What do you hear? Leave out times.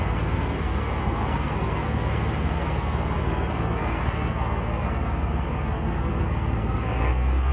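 Approaching aircraft on final approach: a steady engine drone under a constant rush of noise.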